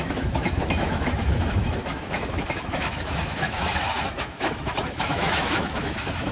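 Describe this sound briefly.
A freight train of loaded flat wagons rolling past close by: a steady rumble and rush of wheels on rail, with repeated clacks as the wheels cross the rail joints.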